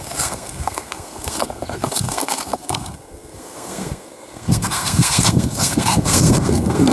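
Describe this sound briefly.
Rustling and clicks as a handheld camera is set down.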